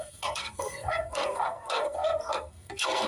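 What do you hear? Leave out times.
Steel ladle stirring rice and urad dal in a pressure cooker, scraping and clinking against the pot in quick irregular strokes.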